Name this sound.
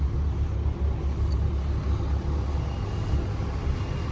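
engine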